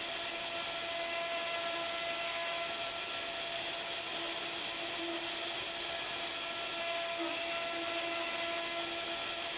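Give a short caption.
Mini CNC router's spindle running steadily while its small tapered carving bit mills a relief into a wooden board: a constant high-pitched whine with cutting noise, a lower hum wavering slightly in strength as the bit's load changes.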